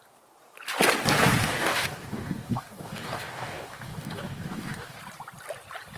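A person plunging into lake water with a loud splash about half a second in, then the splashing and sloshing of swimming strokes that fades a little before cutting off near the end.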